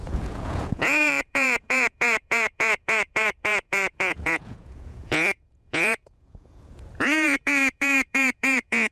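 Mouth-blown mallard duck call sounding a hen-mallard sequence of quacks, about three a second: a long run of about eleven, two single quacks, then another run of about nine. It is calling to passing flocks of ducks. A second of faint rustling comes before the first quack.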